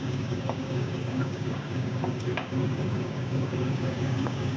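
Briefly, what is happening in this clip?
Shallots frying in a wok, stirred with a wooden spatula: a sizzle with scattered light taps and scrapes of the spatula against the pan, over a loud, steady low mechanical hum.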